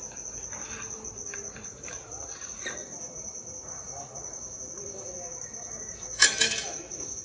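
A steady, high-pitched, pulsing trill runs throughout, with faint background murmur. A brief clatter comes about six seconds in.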